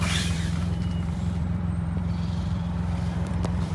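Car engine idling, a steady low hum heard from inside the cabin, with a brief rustle just after the start.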